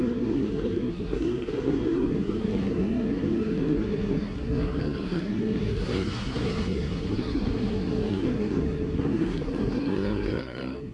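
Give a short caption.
Dirt bike engine under way on a trail, its note rising and falling over and over as the throttle is worked and gears change. The sound drops out briefly a few times, where the throttle is shut off.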